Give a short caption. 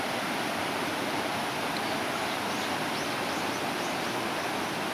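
Shallow, rocky stream rippling over stones.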